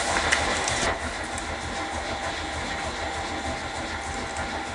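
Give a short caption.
A letterpress printing press running with a steady, rhythmic mechanical clatter.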